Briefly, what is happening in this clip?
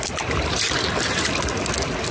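Shallow river water trickling steadily, with a few short sharp sounds scattered through it.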